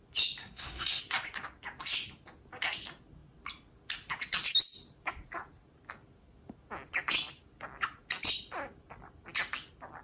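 A male budgerigar chattering in a rapid, chirpy warble, mimicking short Japanese phrases such as 'dare ka' ('who is it?').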